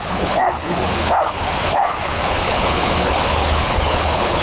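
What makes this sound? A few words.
dog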